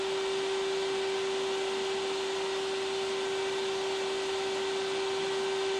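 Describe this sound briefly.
Loud, steady drone: one held hum with fainter overtones above it over an even hiss, unchanging throughout.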